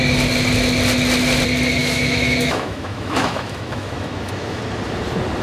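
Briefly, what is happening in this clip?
Steady hum and roar of a restaurant kitchen's exhaust fan and gas burners.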